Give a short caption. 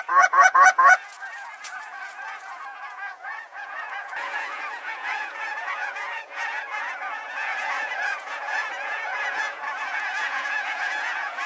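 Geese honking.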